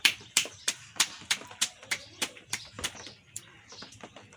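Dough being slapped between the palms to flatten a roti by hand: about a dozen sharp pats at about three a second, stopping about three and a half seconds in.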